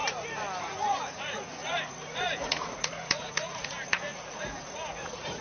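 Indistinct overlapping voices of players and people along a football sideline, with a quick run of about six sharp clicks a little past halfway, over a steady high-pitched whine.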